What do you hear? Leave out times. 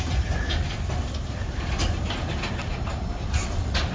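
Legacy 850 belt-drive garage door opener running as it raises a Northwest Door 502 sectional garage door. A steady low hum with scattered light clicks.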